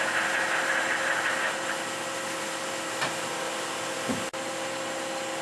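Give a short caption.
Daewoo ACE-H100 horizontal machining center indexing its pallet table.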